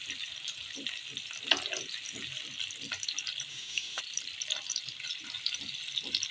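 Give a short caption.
Seekh and chapli kababs shallow-frying in oil on a grill pan: a steady sizzle full of small spitting pops.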